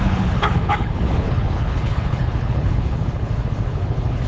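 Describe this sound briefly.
Scooter riding along a road: a steady engine hum under road and traffic noise.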